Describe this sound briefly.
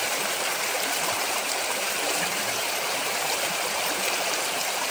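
A shallow mountain stream rushing over stones.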